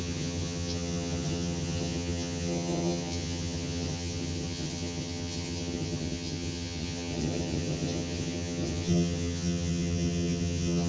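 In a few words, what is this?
rainstorm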